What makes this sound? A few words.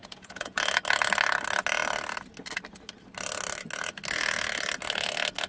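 hammer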